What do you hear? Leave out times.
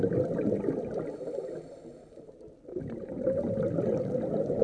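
Scuba regulator exhaust bubbles from a diver breathing out underwater, heard through the camera housing as a rush of bubbling.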